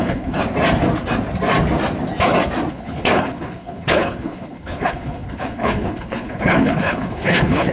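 Vintage horizontal single-cylinder stationary engine with a large flywheel running slowly, with a sharp beat roughly every 0.8 s over a steady low rumble.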